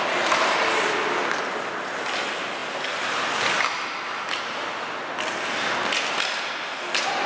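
Ice hockey game sounds: skates scraping on the ice over a steady hiss, with scattered sharp knocks of sticks, puck and boards.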